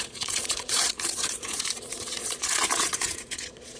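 Baseball card pack wrapper crinkling and tearing as the pack is pulled open, a run of sharp crackles that is loudest a little under three seconds in and dies away near the end.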